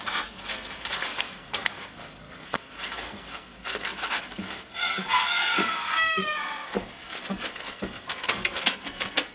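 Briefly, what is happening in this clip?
Two drawn-out, wavering animal calls.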